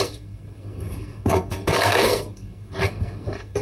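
Wooden spoon scraping and pushing chunks of raw, not fully thawed chicken around a glass baking dish of oily spice marinade: a few short scrapes, most of them in the middle.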